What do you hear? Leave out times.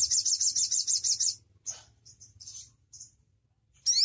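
Sogon (sogok ontong) bird singing.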